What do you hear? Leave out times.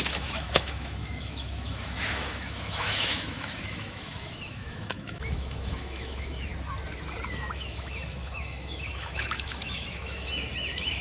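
Small birds chirping and singing on and off.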